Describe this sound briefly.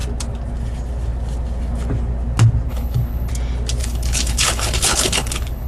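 Trading card packs and cards being handled: two stretches of crinkling wrapper and rustling cards, with a single sharp tap between them.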